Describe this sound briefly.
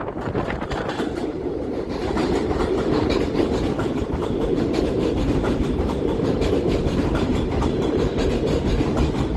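Kawasaki R211A subway train coming in on elevated track and rolling past into the station.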